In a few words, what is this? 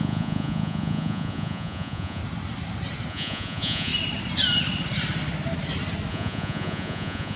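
motorbike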